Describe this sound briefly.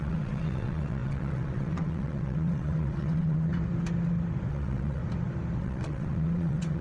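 A steady low mechanical hum with a few faint clicks.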